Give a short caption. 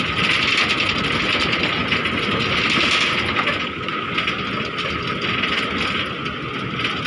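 Bus running steadily along a road, heard from inside at an open window: continuous engine and road rumble with wind noise and a steady whine.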